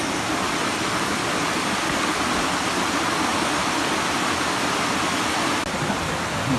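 Steady rushing of a mountain stream, a constant even hiss of flowing water. There is a brief knock at the start and a slight drop in level about five and a half seconds in.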